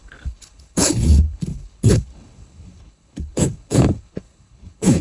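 A nylon webbing furniture strap being pulled tight through its cam buckle in a series of short tugs, about six in all, with rustling and knocking handling noise.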